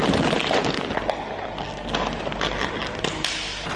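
A plastic cat food bag crinkling and rustling as it is handled, with many small sharp clicks and crackles from the dry kibble and plastic, and a few louder clicks.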